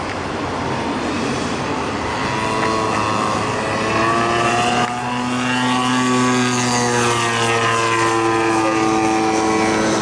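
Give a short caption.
Engine and propeller of a large radio-controlled Extra 330 aerobatic model plane in flight, the pitch shifting up and down with throttle and manoeuvres.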